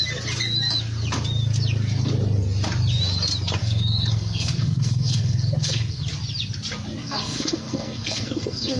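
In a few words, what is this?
broom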